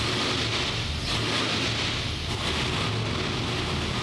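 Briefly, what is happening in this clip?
Boosted LS V8 engine with a very large camshaft running on an engine dyno, a loud, steady low drone.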